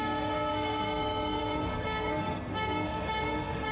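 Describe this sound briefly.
Train horn sounding a chord over a steady train rumble.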